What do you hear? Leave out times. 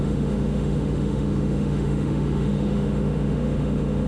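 Norwood LumberPro HD36 portable bandsaw mill running steadily under load as its blade saws through a large gum log.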